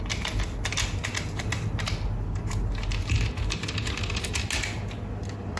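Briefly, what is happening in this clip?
A small screwdriver turning screws into the plastic housing of a Braun Series 5 electric shaver: many irregular small clicks and ticks.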